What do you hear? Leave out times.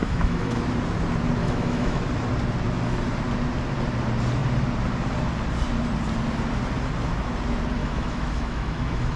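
Steady low hum of a large shop's background machinery.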